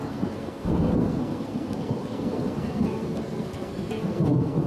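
Thunder rumbling over steady rain, swelling suddenly about a second in and loudest again near the end.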